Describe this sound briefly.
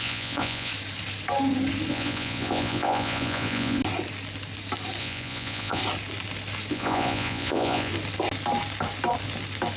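Diced pork belly and shallots sizzling in a hot nonstick frying pan, stirred with a wooden spoon and a slotted spatula that click and scrape against the pan.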